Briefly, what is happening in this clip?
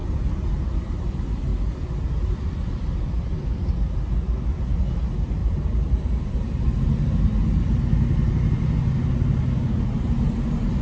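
Steady low road and engine rumble inside a car moving slowly in freeway traffic.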